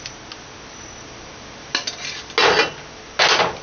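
Metal ladle knocking and scraping against a ceramic bowl as stew is served into it: a sharp click about two seconds in, then two louder scrapes in the last second and a half.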